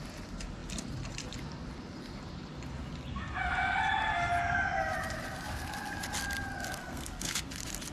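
A rooster crowing once, a single long call of about three and a half seconds that starts near the middle, over faint street background noise.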